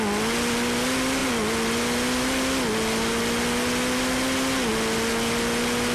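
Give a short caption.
Ferrari F8 Tributo's twin-turbo V8 heard from inside the cabin on a launch-control run. The engine note climbs hard through five quick upshifts.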